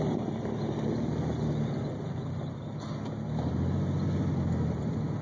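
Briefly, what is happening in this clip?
Jeep truck's engine running at low revs as it crawls down a steep rock slope, the engine note shifting now and then with the throttle.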